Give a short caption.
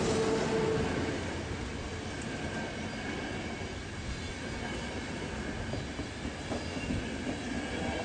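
Passenger train passing close by: wheels rumbling on the rails with a high squeal.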